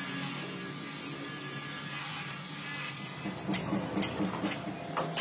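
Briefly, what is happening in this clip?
Work on a steel truck chassis frame: a quick run of metal knocks and clinks.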